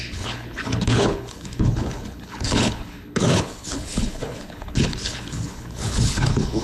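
Irregular handling thunks and rustles, about one a second, over a steady low hum.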